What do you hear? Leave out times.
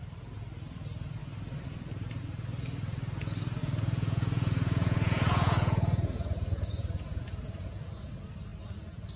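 A motor vehicle passing.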